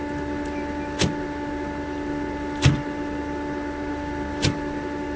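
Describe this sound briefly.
LG WD-14370FD front-loading washing machine tumbling a wet wash load.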